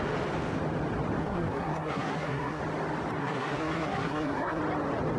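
Steady seaside outdoor ambience: a broad hiss of wind and water with a low, steady hum underneath, and faint distant voices near the end.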